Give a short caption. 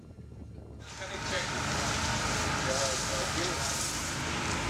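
Outdoor location sound with wind on the microphone.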